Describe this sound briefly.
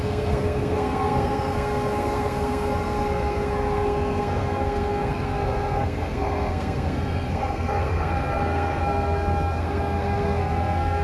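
A DAF DB250 double-decker bus heard from inside while running at speed. A steady low drivetrain drone sits under a loud, clear whine from the rear axle.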